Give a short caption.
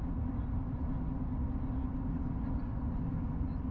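Car driving: a steady, low road-and-engine rumble.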